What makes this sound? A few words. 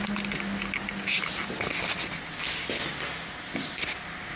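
clicks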